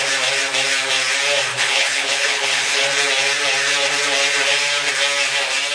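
Small electric detail sander running steadily against the surface of a sculpted bust: a constant motor hum under a gritty sanding hiss, stopping near the end.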